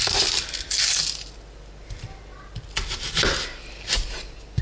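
Chef's knife slicing through a red onion on a wooden cutting board. Crisp cutting noise through the onion layers is followed by a few sharp knocks as the blade meets the board, the loudest about three and a half seconds in.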